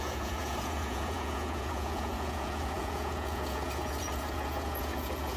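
Heavy construction-machine diesel engine running steadily with a deep, even hum.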